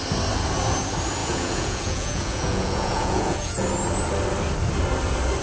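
Twin KingTech model jet turbines on a radio-controlled A-37 Dragonfly running as it taxis: a high whine that dips, rises and dips again with the throttle, over steady jet noise.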